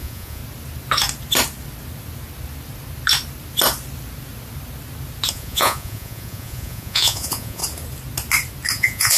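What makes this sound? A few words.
bottle cap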